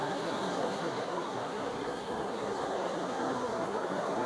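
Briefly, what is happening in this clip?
Pacific Ocean surf breaking and washing up onto the beach.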